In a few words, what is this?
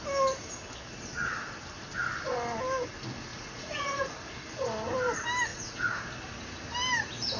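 kitten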